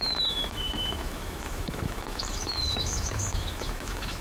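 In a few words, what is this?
songbird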